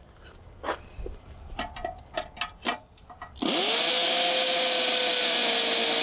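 Bauer 7.5-amp corded hammer drill boring into a concrete driveway. It starts a little over halfway through, its motor whine rising and then holding steady under loud hammering. Before it starts there are a few light clicks and knocks.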